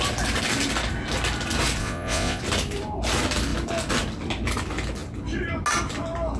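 Rustling and scraping of hands scooping macaroni salad out of a stainless steel stockpot, with one sharp metallic clink against the pot about five and a half seconds in.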